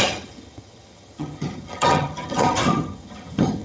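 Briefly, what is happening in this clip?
Wooden shelf board knocking and scraping against the wall as it is lifted into place and set down as a shelf. A string of dull knocks.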